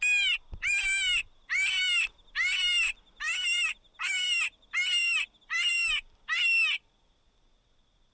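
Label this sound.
predator call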